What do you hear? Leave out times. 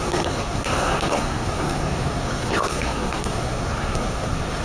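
A small kitten playing in a woven rope basket.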